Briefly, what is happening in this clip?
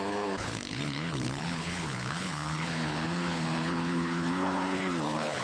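Enduro dirt bike engines revving hard in sand, their pitch rising and falling over and over as the throttle opens and closes.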